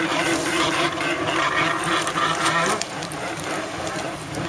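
Stand-up jet ski's engine running at speed on open water, a steady drone that gets a little quieter from about three seconds in.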